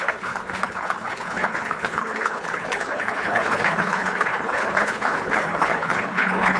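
Crowd of guests applauding, many hands clapping steadily.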